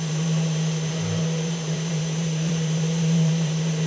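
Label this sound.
CNC router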